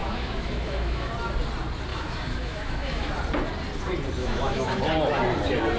楊梅第一市場, Yangmei Dist., Taoyuan City - Old traditional market
Old traditional market, traffic sound, vendors peddling Binaural recordings, Sony PCM D100+ Soundman OKM II
Taoyuan City, Taiwan, August 2017